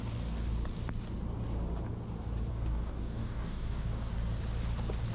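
Wind buffeting the microphone, a steady low rumble, with a single sharp click about half a second in.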